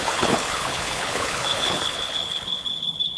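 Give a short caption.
Stream water rushing over rocks.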